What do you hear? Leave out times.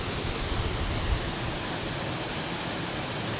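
Steady rushing of a small mountain waterfall cascading over granite into a pool.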